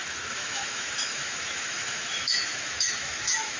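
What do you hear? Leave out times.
Steady hiss of falling rain.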